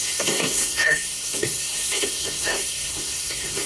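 Onions, tomatoes and spices sizzling in hot oil in a pressure cooker while a steel ladle stirs, scraping against the pot in repeated strokes, with a sharper clink about a second in.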